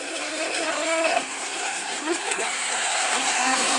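Electric RC speedboat's motor whining steadily. The pitch wavers as it manoeuvres, then settles lower, and the sound grows louder with a hiss of spray as the boat passes close near the end.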